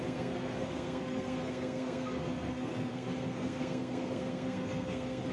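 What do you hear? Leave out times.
Diesel multiple-unit commuter train (KRD) running at a steady speed, heard from inside the carriage: an even, unchanging drone with a constant hum over the running noise.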